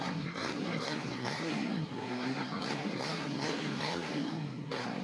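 Honda Win 100's single-cylinder four-stroke engine revved in quick repeated throttle blips, its pitch rising and falling about two to three times a second.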